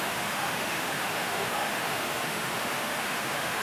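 Steady rushing noise with a faint low hum beneath it.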